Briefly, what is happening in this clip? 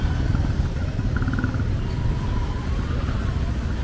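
Street traffic.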